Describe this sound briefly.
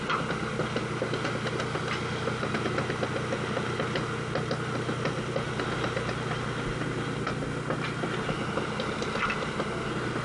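Fishing boat's engine running steadily, with scattered clicks and knocks over it.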